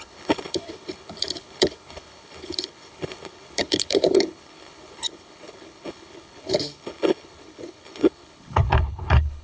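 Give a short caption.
Scattered knocks, clicks and rattles of fishing rod, reel and gear being handled in a kayak while a smallmouth bass is landed.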